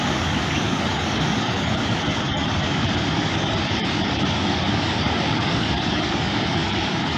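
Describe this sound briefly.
Steady rushing of floodwater pouring through a dam's open spillway crest gates.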